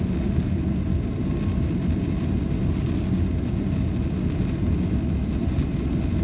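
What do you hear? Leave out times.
Boeing 767-300ER jet engines at takeoff power, heard from inside the cabin over the wing.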